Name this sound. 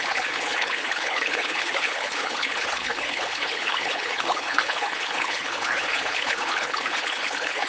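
stream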